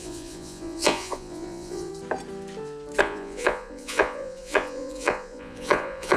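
Chef's knife chopping a cucumber on a wooden cutting board. There are a few scattered cuts, then a steady run of about two knocks a second through the second half.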